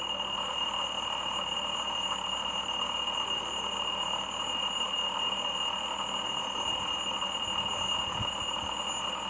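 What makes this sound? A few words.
alarm clock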